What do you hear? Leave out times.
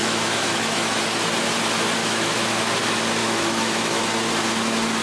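R68A subway train standing at the platform, its on-board equipment giving off a steady drone with several fixed hum tones over a rushing hiss.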